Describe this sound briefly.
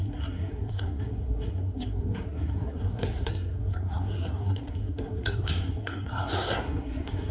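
Close-up eating sounds: wet chewing and small mouth clicks while eating instant noodles and vegetables, with four louder slurps of noodles spread through, over a steady low hum.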